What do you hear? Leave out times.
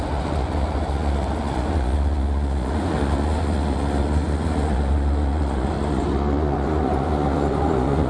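TEP70BS diesel locomotive's engine running steadily.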